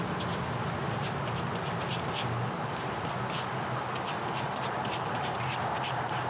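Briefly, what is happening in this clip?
Glue-pot brush spreading contact cement across a leather piece: faint scratchy brushing with many small ticks.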